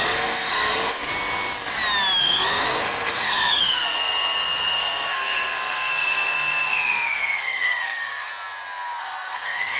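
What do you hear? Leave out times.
Vacuum cleaner's brushed universal motor, fed straight to its brushes from a variac, running at high speed with a loud whine that climbs and falls in pitch several times as the voltage is turned up and down, its brushes sparking at the commutator.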